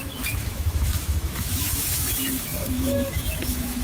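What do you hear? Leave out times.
Dry rice straw rustling and crackling as it is pulled and disturbed by hand.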